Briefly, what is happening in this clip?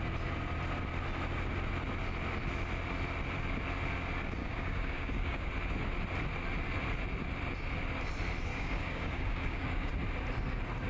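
Motorcycle engine running steadily while riding at road speed, under heavy wind rumble on the microphone.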